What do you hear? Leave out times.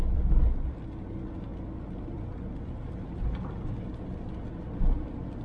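Suzuki Jimny driving along a highway: steady engine and road hum.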